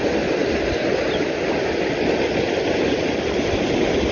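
Shallow river riffle running fast over a gravel bed: a steady rushing of water with no breaks or distinct events.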